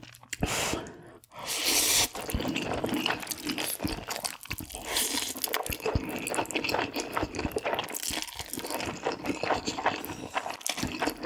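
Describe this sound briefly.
Close-miked chewing and crunching of food: a dense, continuous run of small crisp crunches.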